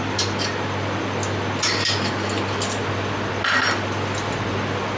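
Spoon clinking and scraping against a cooking pan several times, the loudest scrape about three and a half seconds in.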